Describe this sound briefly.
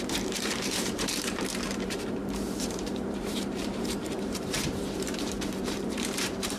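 Handling noise: quick, irregular clicks and crackles over a steady low hum.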